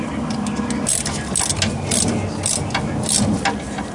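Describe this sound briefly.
A flat-blade screwdriver turning the worm screw of a stainless worm-drive hose clamp, tightening it onto a coolant hose.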